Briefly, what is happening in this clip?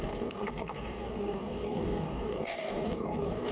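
Wind and road rumble on a GoPro mounted on a road bike's handlebar as the bike rolls over asphalt.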